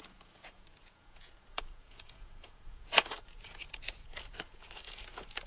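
Stiff plastic blister packaging being cut and pried open with a knife: scattered sharp crackles and clicks. Under them runs a steady low rumble of wind on the microphone.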